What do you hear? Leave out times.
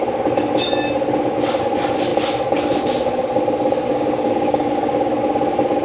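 A steady machine hum running throughout, with short clusters of light metallic clinks and rattles as aluminium engine parts are handled and set down.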